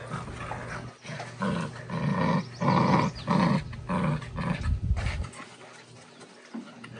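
Dogs growling in play while tugging on a rope toy: a run of short growls about two a second through the middle, dying down near the end.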